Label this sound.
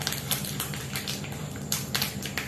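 plastic wrapper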